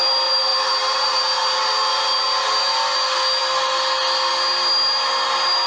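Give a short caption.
Bagless upright vacuum cleaner running on carpet: a steady hum and whine over an even rush of air.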